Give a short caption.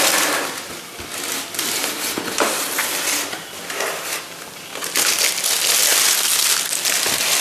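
Clear plastic bag crinkling and rustling as a bicycle helmet wrapped in it is lifted out of its box and unwrapped.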